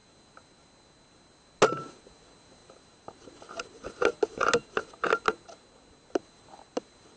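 A single shot from a BSA R10 .22 pre-charged air rifle: a sharp crack a little under two seconds in, with a brief ring after it. A couple of seconds later comes a quick run of clicks and knocks, then two last clicks near the end.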